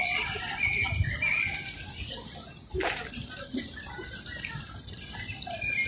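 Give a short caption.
Outdoor ambience of a public garden: people's voices in the background, children's among them, with birds chirping throughout.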